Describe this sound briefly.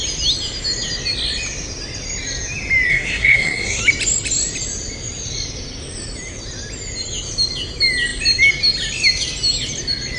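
Many birds chirping and calling together in a dense chorus of short, high chirps over a faint steady hiss.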